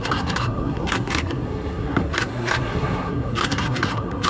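Camera shutter clicking in quick runs of two or three shots, about a dozen clicks in all, over a steady low rumble.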